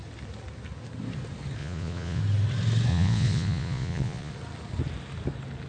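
A motor vehicle passing on a rain-wet street: a low engine rumble that swells about two seconds in, with a brief hiss of tyres on the wet road at its loudest, then eases off.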